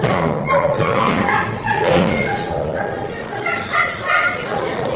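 Dogs barking repeatedly in a shelter kennel.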